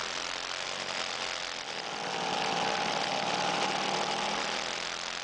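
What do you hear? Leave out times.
Motor scooter engines running as they ride in a group, heard from a moving scooter with wind rushing over the microphone.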